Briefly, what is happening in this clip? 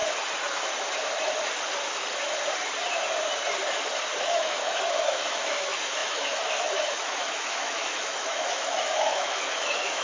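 Steady hiss of outdoor background noise.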